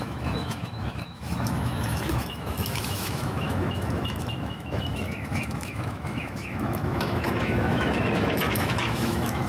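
Footsteps on a concrete sidewalk, with irregular light steps over steady outdoor background noise.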